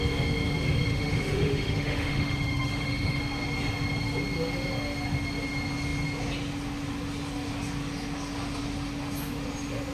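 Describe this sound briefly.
Kawasaki–CRRC Sifang C151C metro train heard from inside the car as it brakes to a stop.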